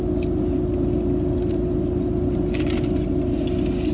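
Steady low hum of a car running, heard inside the cabin, with a few faint sips and swallows from a drink taken through a straw.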